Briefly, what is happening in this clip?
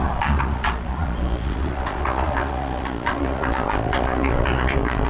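Computer keyboard keys clicking in irregular runs of typing, over a low steady hum.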